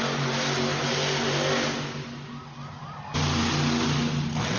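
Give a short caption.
Monster truck engine running hard at high revs. It drops off the throttle several times and revs back up, its pitch sliding up and down as it revs.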